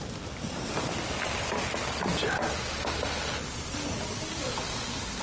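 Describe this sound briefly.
Food sizzling in a hot pan, a steady frying hiss.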